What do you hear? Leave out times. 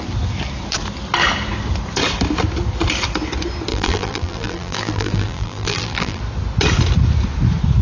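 A baseball bat repeatedly hitting a can of beans on asphalt: many sharp whacks at irregular intervals.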